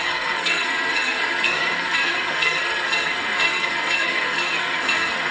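Locomotive bell from a LokSound decoder's EMD E8 sound file, recorded from a real E8, ringing steadily at about two strikes a second through the model locomotive's speaker. Under it runs the idle of the dual EMD 567 diesel prime-mover sound.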